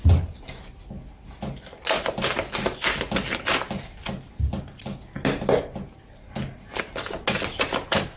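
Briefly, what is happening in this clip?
A deck of oracle cards shuffled by hand: irregular flurries of quick card flicks and slaps.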